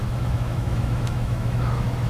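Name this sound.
hum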